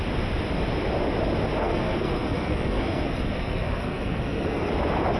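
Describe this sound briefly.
Wind rushing over the microphone of a camera mounted on a 3.6 m RC glider's wing in flight.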